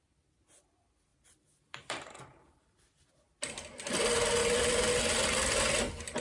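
Industrial flatbed sewing machine running and stitching a short seam in dress fabric for about two and a half seconds, starting a little past halfway, with a steady hum under the stitching. Before it, a brief rustle of the fabric being handled.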